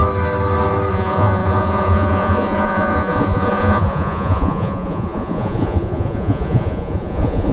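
Train horn held for about four seconds and cutting off suddenly, over the rumble of a fast train running through a station without stopping. The running rumble carries on after the horn.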